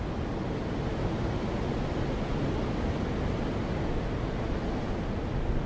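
Wind blowing in a steady, full rush that swells gently through the middle, with one brief louder buffet near the end.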